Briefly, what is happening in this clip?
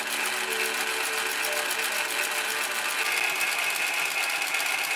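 Global EM 119-2 N-P picot industrial sewing machine.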